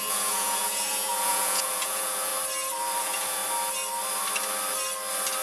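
Sliding table saw of a Felder Hammer C3-31 combination machine running and cutting wood into strips and segments, a steady high hiss.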